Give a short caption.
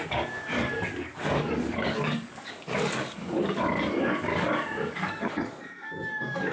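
Pigs grunting, a run of short, irregular grunts.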